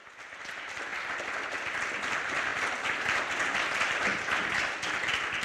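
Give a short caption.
An audience applauding.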